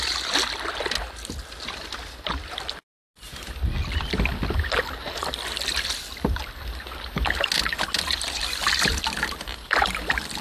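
A canoe being paddled: paddle blades dipping and water splashing and lapping along the hull, with scattered light knocks and a low rumble underneath. The sound cuts out completely for a moment about three seconds in.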